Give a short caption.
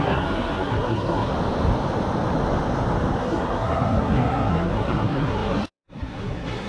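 Wind buffeting the microphone over the rush of breaking surf, a steady loud noise heaviest in the low end.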